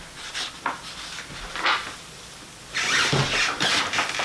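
Rustling and shuffling as a person settles onto a bed with a sheet of paper in hand: clothing, bedding and paper brushing. A few short rustles, a sharper one about two seconds in, then a longer stretch of rustling near the end.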